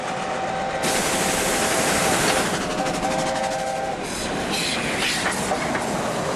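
Steam locomotive running, with steam hiss and wheels clattering on the rails. Its chime whistle sounds two long blasts in the first four seconds.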